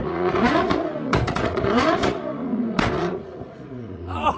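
Nissan GT-R R35's twin-turbo V6, running through a catless downpipe and a valved Fi exhaust with the valves open, revved in three or four sharp blips. Loud bangs and pops crack out on each lift-off as the exhaust spits flames. The revs then fall back toward idle near the end.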